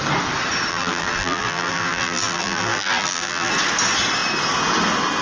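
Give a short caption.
Hatchery egg conveyors and packing machinery running.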